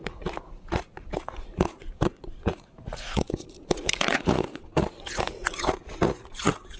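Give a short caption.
Crunching and chewing of coloured ice, close up.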